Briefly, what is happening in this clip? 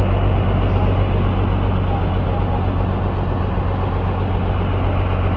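Large road vehicle's engine idling close by with a steady low hum.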